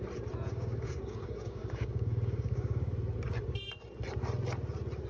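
A motor vehicle engine running close by with a steady low throb, swelling a little in the middle and dipping briefly about four seconds in, with scattered light clicks over it.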